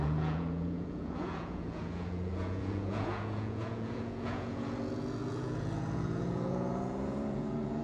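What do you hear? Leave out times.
Porsche 935 race car's twin-turbo flat-six running at low speed and being blipped, its revs swinging up and down.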